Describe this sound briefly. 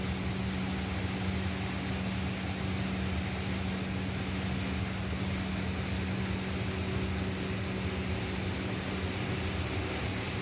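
Raisin-processing machinery running.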